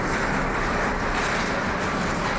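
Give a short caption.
Aluminium dross processing machinery running, a loud, steady industrial din that does not change.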